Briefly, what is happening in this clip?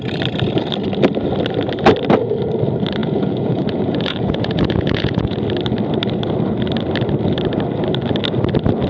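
Cyclocross bike ridden over rough ground: a steady rumble of tyres and wind on the microphone, with frequent rattling knocks from the bike throughout.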